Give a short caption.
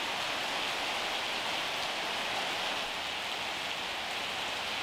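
Stiff brown building paper crinkling and rustling as it is handled against a log wall.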